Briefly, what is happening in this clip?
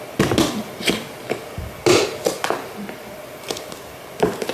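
Cats scuffling against a cardboard box, a kitten batting at its side with its paws: irregular taps, knocks and scratchy rustles that come in short clusters.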